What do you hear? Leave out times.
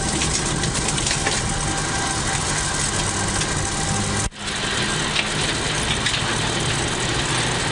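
Toyota Celica GT4's turbocharged four-cylinder engine driven hard on a rally stage, its pitch rising and falling with throttle and gear changes. Under it runs a constant noise of gravel crunching and stones hitting the car.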